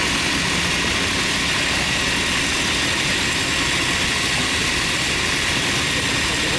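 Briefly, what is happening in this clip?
A fishing boat's engine running steadily at idle, with a thin, steady high whine over the drone.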